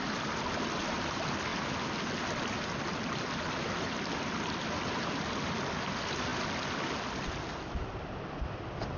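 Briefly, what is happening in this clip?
Steady rush of flowing river water.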